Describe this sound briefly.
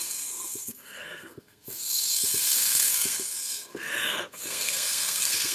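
Air blown hard through a plastic drinking straw across a water surface, rippling it.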